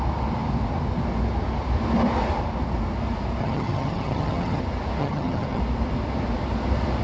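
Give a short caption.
Classic NMBS/SNCB electric multiple unit running along the line: a steady rumble of running gear and rail noise.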